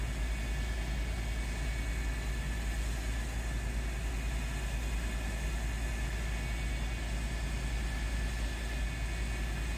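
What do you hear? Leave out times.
The General Electric J79 turbojet of a CF-104D Starfighter running steadily on the ground.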